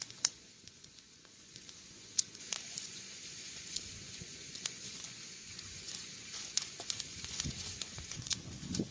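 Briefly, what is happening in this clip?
Small open wood fire crackling with scattered sharp pops over a faint hiss, and a few dull knocks as sticks are pushed into it.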